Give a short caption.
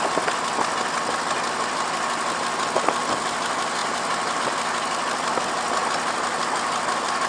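PT-13 Stearman's nine-cylinder Lycoming R-680 radial engine and propeller running steadily at low power, with a few faint clicks.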